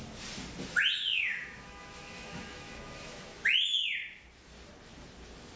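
African grey parrot whistling: two rising-then-falling whistles, one about a second in and another near four seconds.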